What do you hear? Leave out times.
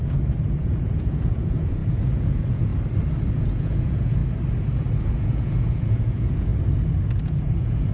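Steady low rumble of a car driving along an unpaved dirt road, heard from inside the cabin: engine and tyre noise, with faint scattered ticks over it.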